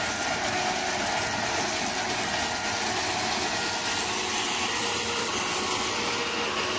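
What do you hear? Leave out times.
Railway ballast cleaning machine running steadily.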